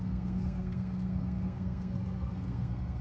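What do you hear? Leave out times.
Steady cabin drone of a CRJ-700 regional jet taxiing, its rear-mounted GE CF34 turbofans running at low thrust, heard from inside the cabin as a low hum with an even rushing noise above it.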